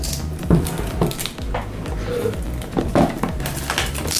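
Plastic shrink-wrap crinkling and rustling as it is handled and peeled off a smartphone box, in short scattered bursts, with one louder crinkle near the end.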